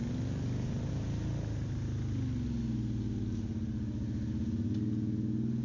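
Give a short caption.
ATV engines running, the revs rising and falling as the machines are throttled along the trail.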